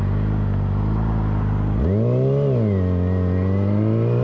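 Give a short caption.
Motorcycle engine.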